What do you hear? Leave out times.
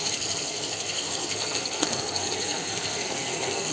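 Water running into a holding tank.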